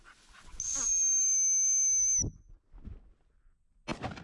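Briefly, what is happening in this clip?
A shrill gundog training whistle used to handle a working cocker spaniel.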